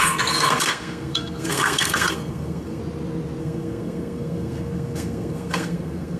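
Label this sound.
parking brake lever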